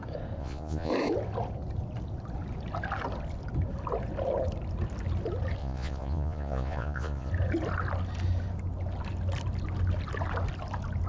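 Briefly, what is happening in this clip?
Knocks and clunks from a Tucktec folding plastic kayak being handled, with a few louder thumps scattered through, over a steady low rumble.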